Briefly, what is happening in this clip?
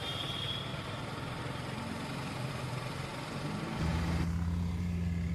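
Supercar engine sound: first a Lamborghini Huracán running at low speed amid street noise.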